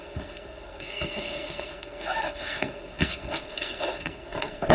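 A pencil scratching a line on paper, then paper and fabric rustling as the pieces are picked up and handled, with a few small clicks. About a second before the end there is one sharp, loud knock.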